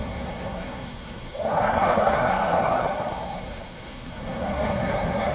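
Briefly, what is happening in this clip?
A man breathing slowly and deeply.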